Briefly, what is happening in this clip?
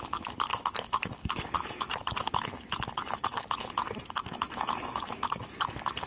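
A small dog eating from a plastic bowl, a steady run of quick, irregular chewing and licking clicks.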